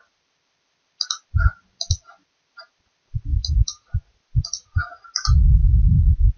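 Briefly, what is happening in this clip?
Computer mouse buttons clicking several times, often in quick pairs like double-clicks, with dull low rumbles in between.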